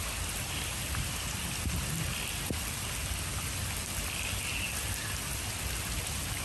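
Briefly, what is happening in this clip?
Steady rain falling on wet bush and floodwater, with a few sharp single drop hits close by.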